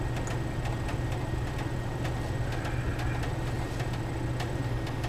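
Casio Pro Trek PRT-50 watch ticking with light, steady clicks as its quartz movement keeps time, over a steady low hum.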